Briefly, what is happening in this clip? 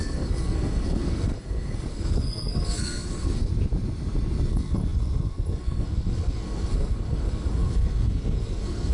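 Two CSX freight trains rolling slowly past below: a steady rumble of railcar wheels on the rails.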